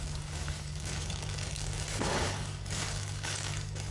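Plastic-wrapped packs of foil balloons rustling and crinkling as they are handled, with one sudden, loud crackle about two seconds in.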